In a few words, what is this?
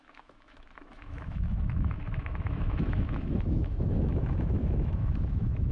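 wind noise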